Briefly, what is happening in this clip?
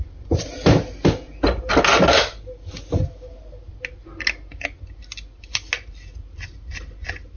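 Small screwdriver unscrewing the screws that hold a 1:64 diecast model to its plastic display base, with handling clicks and scrapes.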